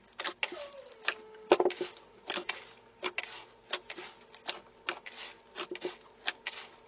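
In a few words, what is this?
slime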